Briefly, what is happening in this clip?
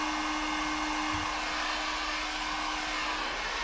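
Electric heat gun running, blowing hot air with a steady, continuous hiss.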